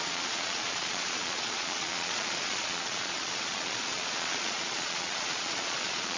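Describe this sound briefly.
Gollinger Waterfall's white water pouring down over rock: a steady, unbroken rush of falling water.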